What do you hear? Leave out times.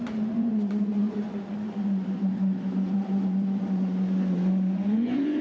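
Lamborghini Aventador's V12 engine, running steadily at low revs.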